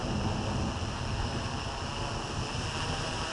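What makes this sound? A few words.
quadcopter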